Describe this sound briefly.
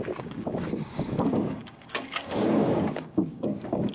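Paint cans and buckets being slid and moved about in a cargo van's load area: repeated scraping, with sharp knocks as they are set down or bump each other.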